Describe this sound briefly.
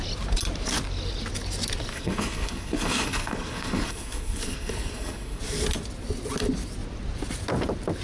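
Scattered knocks, clicks and rattles of deck gear and rigging being handled aboard a sailing yacht as a halyard is hauled and the foresail set.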